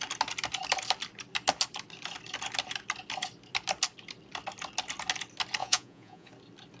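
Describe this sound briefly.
Typing on a computer keyboard: runs of rapid key clicks broken by short pauses.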